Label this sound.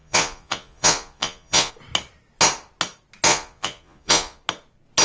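hammer on anvil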